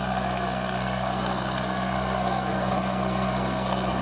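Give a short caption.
Farmtrac tractor engine running under load, pulling a disc harrow through ploughed soil.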